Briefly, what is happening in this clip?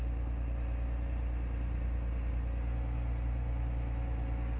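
Tractor's diesel engine running steadily while driving, heard from inside the cab as an even, low drone.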